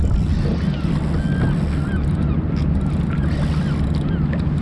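Wind and water noise on a kayak-mounted action camera's microphone, steady and low, with one sharp click just after the start. Scattered faint short squeaks come through from about one and a half seconds in.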